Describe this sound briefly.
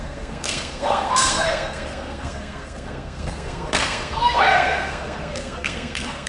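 Low, indistinct voices in a large hall, broken by several sharp clacks.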